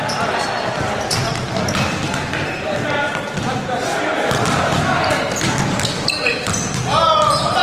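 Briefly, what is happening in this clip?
Basketballs bouncing on a hardwood gym floor, mixed with players' voices and calls, all echoing in a large gymnasium.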